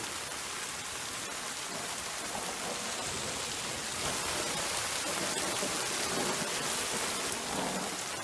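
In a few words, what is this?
thunderstorm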